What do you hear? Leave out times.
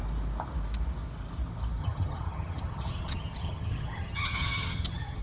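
Wind rumbling on the microphone throughout, with a few light clicks.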